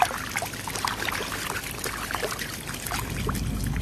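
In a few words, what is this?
footsteps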